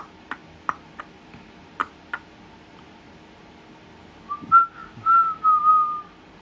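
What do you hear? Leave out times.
A person whistling a few short clear notes that slide slightly in pitch.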